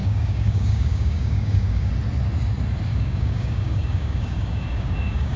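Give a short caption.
A loaded double-stack intermodal container train rolling past close by.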